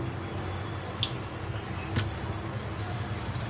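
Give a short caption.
Handling sounds from cleaning a megaphone's volume-control potentiometer with WD-40.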